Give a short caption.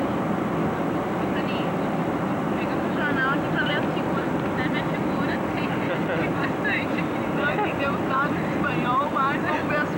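Steady cabin noise of an airliner in flight: engine and airflow noise filling the cabin.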